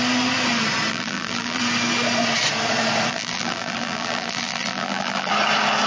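Countertop blender motor running steadily, churning a thick cornmeal cake batter, with a few light knocks along the way.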